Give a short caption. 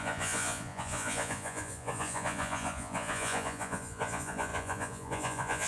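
Diesel-hauled passenger train passing close by at speed.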